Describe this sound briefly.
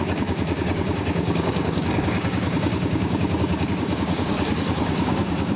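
A vehicle's engine running steadily with a fast, even throb while travelling along a road, with some wind rush.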